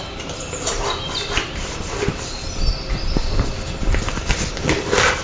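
Rustling of a piping bag being handled and folded over the rim of a glass, with a few light knocks. The loudest knock comes about two and a half seconds in.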